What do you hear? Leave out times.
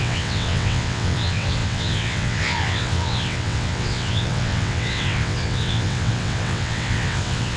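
Many birds calling at once.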